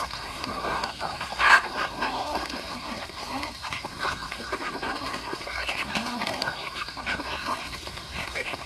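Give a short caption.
A flock of chickens and roosters clucking steadily while feeding, with a few louder calls now and then.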